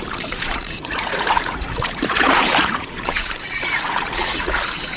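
Water sloshing and splashing close to the microphone in irregular bursts, with no steady tone.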